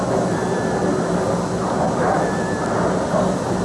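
Bowling alley room noise: a steady low rumble and hum with a faint murmur from the crowd, and no pin crash or sharp impact.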